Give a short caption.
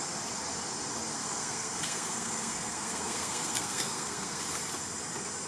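Steady high-pitched drone of forest insects, an even hiss that does not change.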